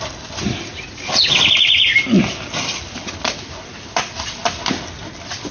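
A bird calling once, a short rapid trill about one and a half seconds in, followed by a few light knocks.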